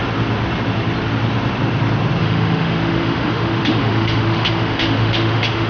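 Metal barbecue tongs clicking at a gas grill while food is turned: about seven quick clicks, three or four a second, starting about three and a half seconds in. They sit over a steady low hum.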